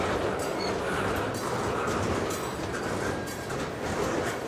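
Freight train of loaded centerbeam lumber flatcars rolling past, a steady rumble with the steel wheels clacking on the rails.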